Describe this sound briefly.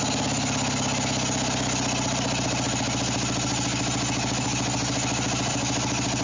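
Craftsman riding mower's 13.5 horsepower engine running steadily just after starting.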